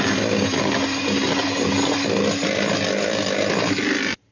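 Electric hand mixer running steadily, its beaters mixing flour into cake batter; it is switched off abruptly about four seconds in.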